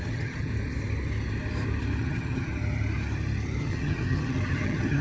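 Steady engine drone, slowly growing louder as it approaches.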